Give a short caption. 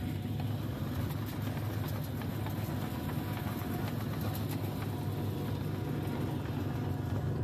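Rice combine harvester's engine running steadily with a low, even hum as the machine drives slowly along a dirt track.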